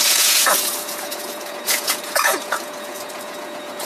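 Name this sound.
food wrapper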